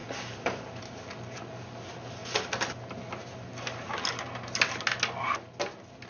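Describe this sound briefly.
Handling noises at a table.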